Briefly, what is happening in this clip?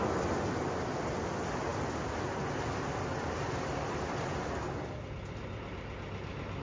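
Forklift engine idling steadily.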